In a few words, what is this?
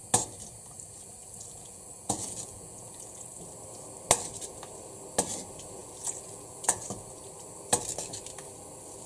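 spoon on pot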